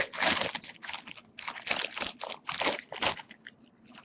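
Foil wrapper of a Topps Jumbo football card pack crinkling and crackling as it is opened by hand, stopping about three and a half seconds in.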